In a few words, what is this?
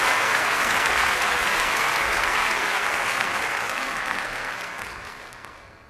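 applause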